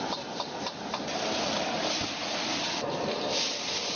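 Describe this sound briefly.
Food sizzling and hissing loudly in a wok over a high flame, with a metal ladle clanking and scraping against the wok.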